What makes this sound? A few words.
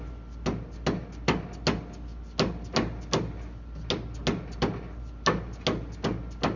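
mallet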